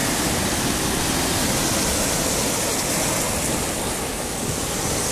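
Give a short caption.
Sea waves breaking and washing in over a beach of rounded stones.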